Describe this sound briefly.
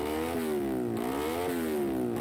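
Race-tuned Yamaha MX King single-cylinder four-stroke engine revved with a racing exhaust, the motorcycle on its paddock stand.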